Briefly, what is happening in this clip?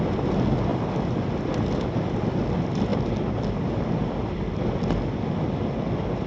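Wind rushing steadily over the microphone of a camera on a road bike going downhill at about 20 to 30 mph.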